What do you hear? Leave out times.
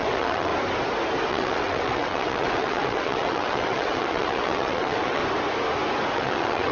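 Gilmour Space 110 kN hybrid rocket engine firing in a static test: a loud, steady rush of exhaust noise that holds an even level.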